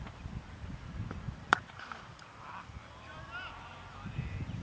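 Cricket bat striking a leather ball once, a single sharp crack a little under two seconds in, on a shot that goes for four runs.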